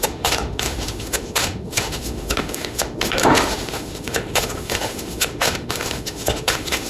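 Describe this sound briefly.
A deck of oracle cards being shuffled by hand: a quick, irregular run of soft card clicks and slaps.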